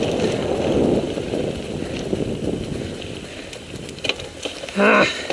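Mountain bike rolling over a dirt and gravel trail, the tyre noise fading as it slows, with a few clicks. About four and a half seconds in comes one brief, loud, pitched squeal.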